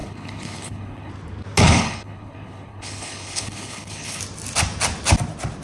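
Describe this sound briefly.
Kitchen prep sounds: a run of knife cuts and knocks on a wooden chopping board.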